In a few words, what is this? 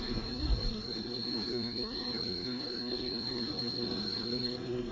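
electrical hum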